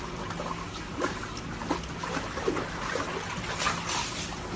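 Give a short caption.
Water sloshing and splashing in a plastic tub as a husky moves about in it, over a steady low trickle. There are a few louder splashes.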